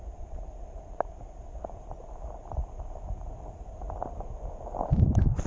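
Muffled underwater sound of a shallow creek picked up by an action camera held below the surface: a steady low rumble with a few faint scattered clicks. About four and a half seconds in, loud sloshing and splashing as the camera breaks out of the water.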